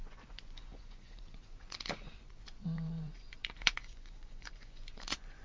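Small clicks and light rustles of lightboard markers being handled, with a man's brief hum about three seconds in.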